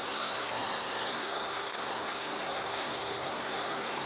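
Insects trilling steadily in a high, even tone, with two faint clicks about two seconds in.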